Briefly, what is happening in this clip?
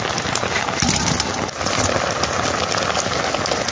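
Elephant yam pieces boiling in an aluminium pot over a wood fire: a steady bubbling hiss with a few sharp knocks of a wooden spatula against the pot.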